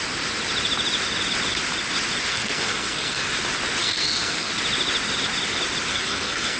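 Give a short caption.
Outdoor field ambience.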